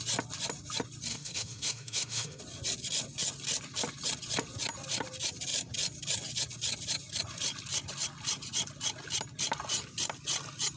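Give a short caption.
Knife blade scraping over the skin of a batuli laid on a wet board, a rapid, rhythmic run of short rasping strokes. This is the scraping that strips off the yellow outer layer until the animal turns white.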